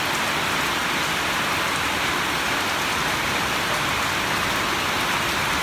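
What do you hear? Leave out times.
Heavy rain falling with a steady hiss.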